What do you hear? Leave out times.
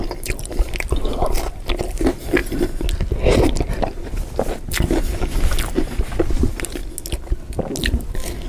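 Bites and chewing of a cauliflower-crust pizza slice.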